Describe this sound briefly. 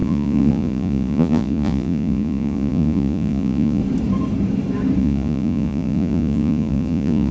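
Steady running rumble of a State Railway of Thailand sleeper train, heard from inside the carriage at speed.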